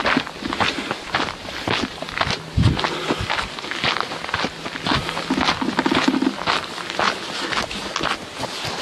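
A hiker's footsteps on a dirt trail, a steady walking pace of about two steps a second.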